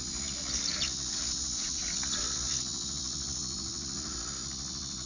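Steady high-pitched insect chorus from the mangroves, with a low rumble underneath and a few faint clicks.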